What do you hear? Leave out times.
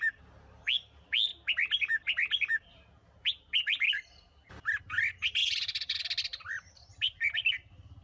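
Red-whiskered bulbul singing: quick runs of short, bright whistled notes grouped into repeated phrases, with short pauses between phrases.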